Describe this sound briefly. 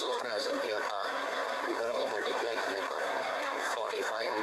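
A person's voice speaking over a steady hiss. The voice sounds thin, with no bass.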